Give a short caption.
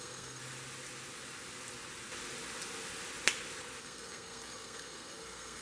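Zucchini, tomato and onion sizzling in a stainless steel skillet, with a few sharp clicks.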